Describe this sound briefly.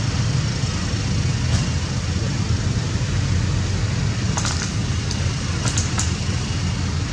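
Steady low rumbling background noise.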